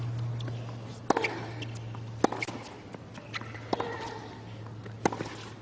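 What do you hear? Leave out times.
Tennis rally.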